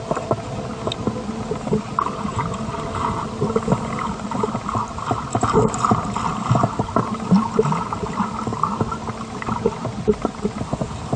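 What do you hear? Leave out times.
Underwater ambience picked up by a camera underwater: a steady low hum with frequent short crackling clicks and water movement.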